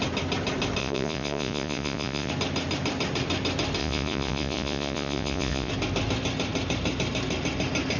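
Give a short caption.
Heavy diesel engine of quarry machinery running steadily.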